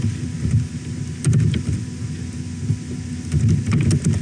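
Computer keyboard keys clicking as a word is typed: scattered single clicks, with a quick run of several clicks about four seconds in, over a low background murmur.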